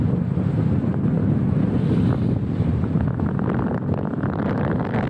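Loud wind buffeting the microphone on a motor yacht under way at sea, over the low rumble of the boat and the water. The gusts get more ragged in the second half.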